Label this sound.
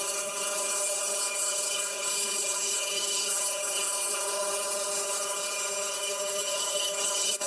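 welding arc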